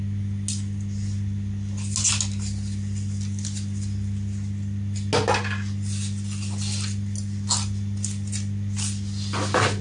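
A few brief rustles and scrapes of foam model-kit parts being handled, over a steady low electrical hum.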